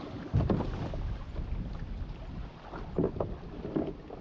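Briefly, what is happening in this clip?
Shallow river water rushing steadily past a canoe being pulled through it on a rope.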